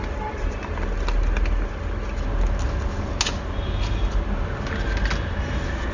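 Steady low rumble with a few faint crinkles from a sheet-mask foil sachet being handled and squeezed to get out the leftover serum.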